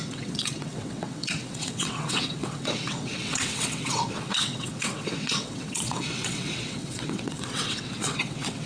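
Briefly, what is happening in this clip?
A person chewing and biting into rotisserie chicken close to the microphone: many short, irregular mouth clicks and smacks.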